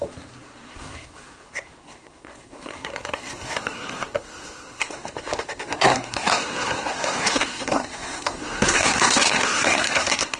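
Packaging rustling and crinkling as a small cardboard box is opened and handled, with a few sharp taps and clicks. It starts faint and grows denser, busiest about nine seconds in.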